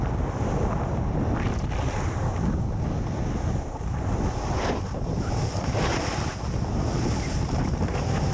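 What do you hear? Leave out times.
Heavy wind buffeting the camera's microphone at riding speed, a steady low rumble, with a snowboard's edge scraping over the snow in repeated hissing swells as it carves turns.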